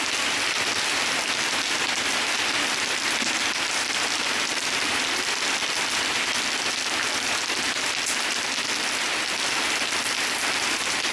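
Heavy rain on a corrugated tin roof, water streaming off the roof edge: a steady dense hiss with many small sharp ticks of drops striking the metal.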